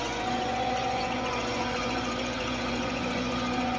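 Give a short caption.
Belarus tractor's diesel engine running steadily as the tractor pushes dirt with its blade.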